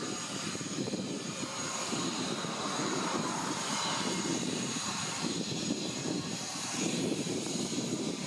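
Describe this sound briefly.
Single Pratt & Whitney PT6A turboprop of a Cessna 208B Grand Caravan running as the plane rolls along the runway after landing.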